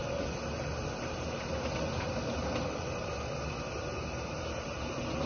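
Kitchen faucet running water steadily into the sink, an even hiss.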